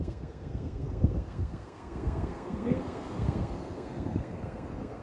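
Wind buffeting the microphone over the steady wash of surf breaking on the beach.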